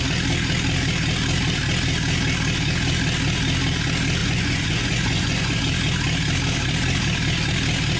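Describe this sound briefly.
1960 Chevrolet 283 small-block V8 with a two-barrel carburetor idling steadily and loudly, exhausting through bare factory cast-iron exhaust manifolds fitted without gaskets.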